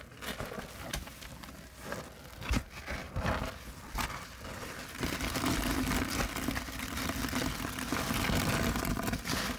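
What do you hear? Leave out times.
Soap-laden foam sponge squeezed and wrung in gloved hands: wet squelching with the crackle of lather bubbles popping.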